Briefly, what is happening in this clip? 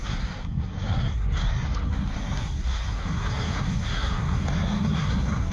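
Wind buffeting the microphone of a camera on a moving mountain bike, a steady heavy rumble, with tyre noise on dirt and frequent irregular knocks and rattles from the Yeti SB140LR full-suspension bike going over rough trail.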